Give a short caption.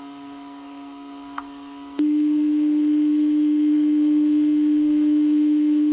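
Steady pure sine-wave test tones.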